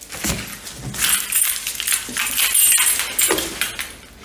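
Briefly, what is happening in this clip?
A lanyard's metal clips and ID badge jingling and rattling as it is grabbed and swung.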